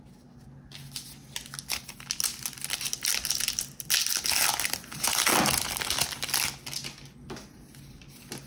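Foil wrapper of a Topps baseball card pack being torn open and crumpled by hand: a run of crinkling and tearing, loudest about four and a half to six and a half seconds in, then a few light clicks as it dies away.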